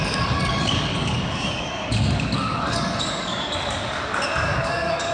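Basketball game sounds in a gym: the ball bouncing on the hardwood court and short sneaker squeaks, over a bed of voices from players and spectators. A louder thud comes a little over one and a half seconds in.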